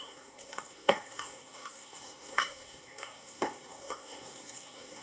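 Kitchen utensils and dishes clicking and knocking about half a dozen times, the sharpest a quarter of half a second in and just over half a second in, over a faint steady background hiss.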